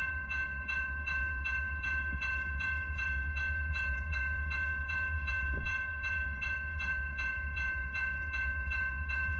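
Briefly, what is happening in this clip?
Railroad crossing bell ringing steadily over a low rumble.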